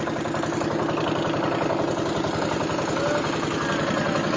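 Engine of a motorised outrigger fishing boat running steadily while the boat is under way.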